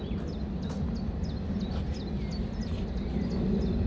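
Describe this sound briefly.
Tennis balls being struck with rackets on a clay court, a few sharp hits.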